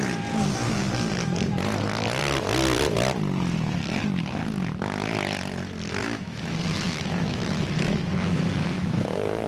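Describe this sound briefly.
Racing quad (ATV) engines revving up and down hard as quads pass one after another through sand.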